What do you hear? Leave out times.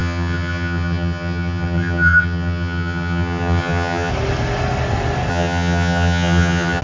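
Motor scooter idling with a steady low hum.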